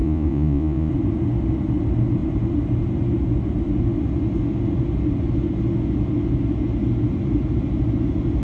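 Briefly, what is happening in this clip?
Jet airliner cabin noise during descent: a steady low rumble of engines and airflow, with a faint steady whine above it.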